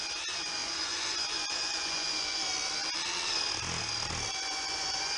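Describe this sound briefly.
Worx WG322 20V cordless electric chainsaw with a 10-inch bar cutting through a thick log of hard, solid wood: a steady high motor-and-chain whine whose pitch wavers and dips as the chain bites.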